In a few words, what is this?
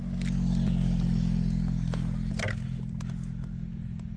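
engine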